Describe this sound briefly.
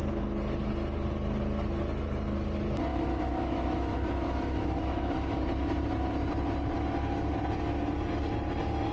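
2,400-horsepower Donzi 38 ZRC race boat's engines running loud and steady at high speed, with wind and water rushing past the open cockpit.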